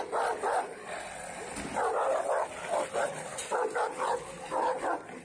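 Kangal shepherd dogs barking at each other in a face-off, deep loud barks coming in quick runs of two or three with short pauses between.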